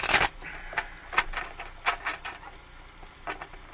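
A tarot deck being riffle-shuffled and bridged: a rapid flutter of cards in the first half-second, then scattered snaps and taps as the cards are shuffled by hand.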